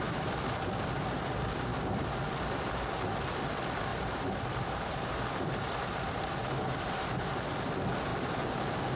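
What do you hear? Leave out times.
Heavy rain drumming on a car's roof and windshield, heard from inside the moving car.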